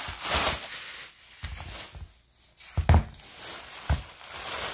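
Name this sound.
plastic bag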